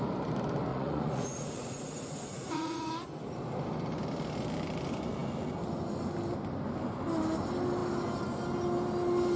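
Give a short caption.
Metra bilevel commuter cars passing close by, a steady rumble and clatter of wheels on the rails.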